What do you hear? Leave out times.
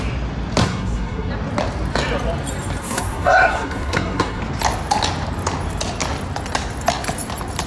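Shod cavalry horses' hooves clopping on the paving as the horses walk.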